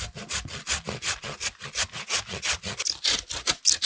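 Hand saw cutting into a dead tree in quick, even back-and-forth strokes.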